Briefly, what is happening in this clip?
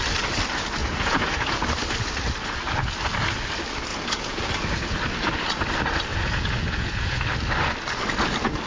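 Wind rumbling on the microphone and mountain-bike tyres on a dirt trail during a fast descent, with scattered knocks and rattles from the bike over rough ground.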